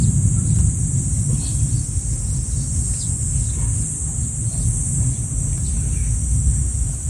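Steady high-pitched drone of an insect chorus, over a low background rumble, with a few faint scattered ticks.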